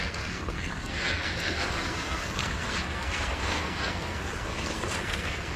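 Wind buffeting the microphone over a steady wash of small waves against shoreline rocks.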